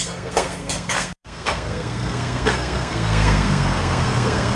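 Metal tools knocking and clinking against a motorcycle front fork tube clamped in a bench vise, a handful of sharp knocks. A low steady hum comes in from about two seconds in.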